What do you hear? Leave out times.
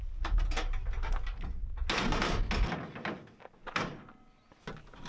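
Clunks, knocks and clatter of cooking gear being handled in a ute's rear drawer system, with drawers sliding and a two-burner gas camp stove being set out.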